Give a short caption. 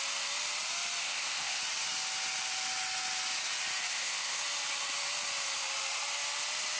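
Angle grinder converted into a chainsaw, with a 12-inch bar and chain, running steadily while cutting through a log.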